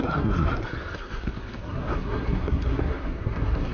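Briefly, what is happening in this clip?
Mountain bike descending a rough, dusty trail at speed: tyres rolling over dirt and rocks with constant knocks and rattles from the bike over bumps, mixed with wind noise on the GoPro microphone.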